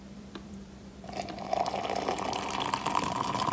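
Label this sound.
coffee pouring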